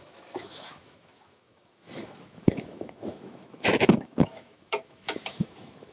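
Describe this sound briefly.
Aerosol can of expanding spray foam hissing in two short bursts as foam is squirted into a van's sliding-door cavity.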